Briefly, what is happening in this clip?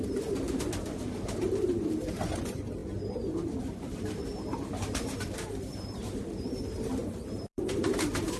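Domestic pigeons cooing continuously in low, rolling coos, broken by three sudden brief drop-outs where the recording is cut.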